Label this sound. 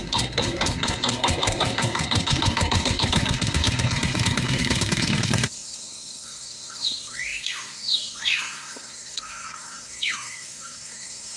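engine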